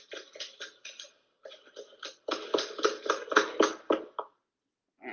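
A quick, regular run of sharp clicks or taps, about four to five a second, broken by a short pause about a second in and stopping about four seconds in.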